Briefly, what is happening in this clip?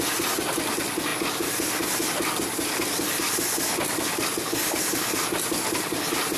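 Steam traction engine running steadily.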